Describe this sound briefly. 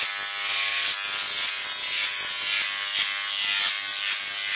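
A 30,000-volt electric arc crackling and buzzing steadily between the two upright wires of a Jacob's ladder, with a steady whine underneath.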